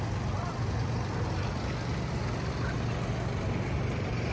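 Steady city street traffic: a constant low rumble of car, bus and truck engines with no single standout event.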